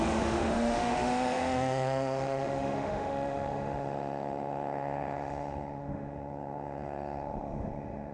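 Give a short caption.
Mini bike engine revving.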